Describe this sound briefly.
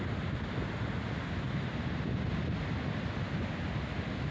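Ocean surf breaking on a beach: a steady rushing noise, with wind buffeting the microphone and adding a low, fluttering rumble.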